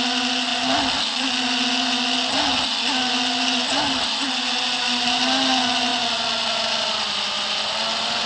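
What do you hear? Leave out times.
FPV quadcopter's motors and propellers whining, heard from the camera on the quad; the pitch rises and falls with the throttle.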